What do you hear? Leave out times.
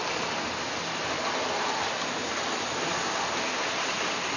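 Lionel electric model trains running on three-rail tinplate track, giving a steady, even whirring rush of motors and wheels as the red-and-silver Santa Fe diesel passenger train pulls slowly away.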